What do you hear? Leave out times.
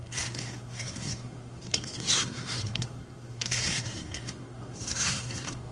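Short, scattered rustles and light handling noises as cupcakes in paper liners are moved onto a plate, about half a dozen brief bursts.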